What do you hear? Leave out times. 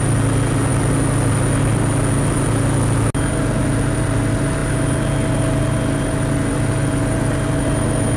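Loud, steady aircraft engine noise heard from on board, a deep hum with a thin high whine above it.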